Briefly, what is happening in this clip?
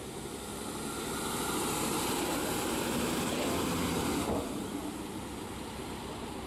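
An ambulance van driving past.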